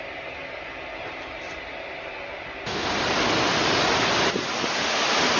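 A quieter steady hum, then, about three seconds in, loud hurricane wind and rain rushing in gusts, with the wind buffeting the microphone.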